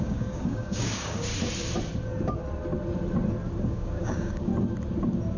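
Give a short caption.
Vekoma Boomerang coaster train being hauled backward up the lift incline: a steady low rumble and rattle of the wheels and lift.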